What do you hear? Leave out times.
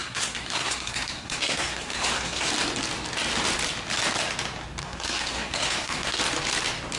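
Rummaging through a cardboard box packed with bubble wrap.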